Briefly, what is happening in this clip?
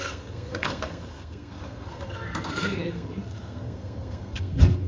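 Steel spatula and utensils clinking and knocking against metal cooking pans in a string of separate strikes.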